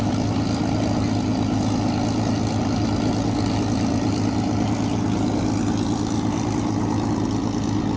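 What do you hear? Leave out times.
Supermarine Spitfire's V12 piston engine idling steadily on the ground.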